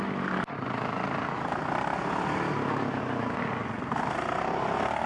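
Quad (ATV) engine running and revving, its pitch rising about four seconds in. The sound breaks off briefly about half a second in.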